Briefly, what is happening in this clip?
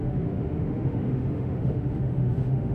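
A car driving on snow-covered roads, heard from inside the cabin.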